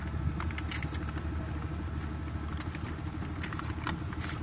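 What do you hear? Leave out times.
Butt fusion machine's facing tool running between the ends of two 630 mm HDPE pipes, its blades shaving both pipe faces square before heating. It makes a steady motor hum under many short scraping ticks.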